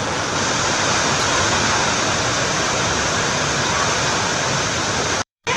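Steady, even hiss of background noise with no distinct events, broken by a brief total dropout near the end.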